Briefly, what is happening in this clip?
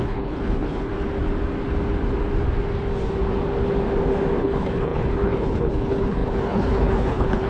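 Scooter running at a steady cruising speed.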